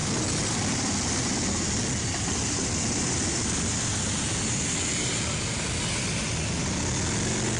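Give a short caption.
A procession of motorcycles, mostly V-twin cruisers and choppers, riding slowly past one after another, their engines running loudly and overlapping in a continuous rumble.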